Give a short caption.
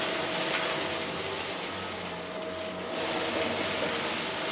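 Shark upright vacuum running over carpet, its brushroll head sucking up a scattered mess of debris in back-and-forth passes.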